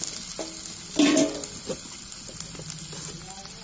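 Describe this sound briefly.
Sliced onions sizzling in hot oil in a steel kadai, with scattered clicks and clatters as they are stirred.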